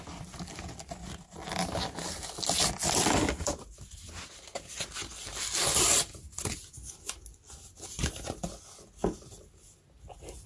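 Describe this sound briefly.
Cardboard-and-plastic blister pack of a toy monster truck being torn open by hand: irregular tearing and crinkling of plastic and card in bursts, with scattered sharp clicks.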